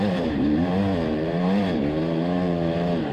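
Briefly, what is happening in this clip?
Two-stroke enduro dirt bike engine being ridden hard, revving up and down over and over as the throttle is worked.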